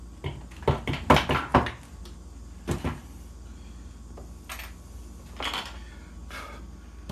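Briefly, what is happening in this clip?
A thin screwdriver prying a metal sawtooth picture hanger off the back of a wooden picture frame: scattered sharp clicks and scrapes of metal on metal and wood.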